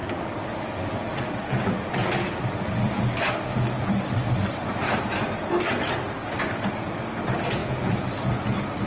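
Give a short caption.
Komatsu PC200 hydraulic excavator's diesel engine working under load, swelling and easing as the arm digs. The steel bucket scrapes and knocks against broken shale.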